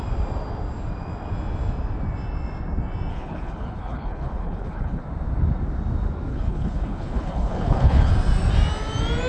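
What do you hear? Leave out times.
Twin electric motors and propellers of an RC Avios Grumman HU-16 Albatross flying boat humming in flight.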